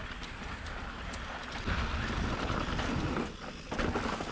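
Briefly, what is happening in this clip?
Wind rushing and buffeting over the microphone of a mountain bike descending a dirt singletrack, mixed with tyre noise over dirt and rocks. The level surges and dips with the riding speed.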